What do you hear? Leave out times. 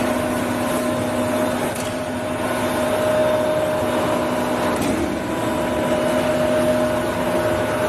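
Steel coil processing line with flying shear running: a steady machine hum with several held tones over a hiss, broken by a few brief knocks.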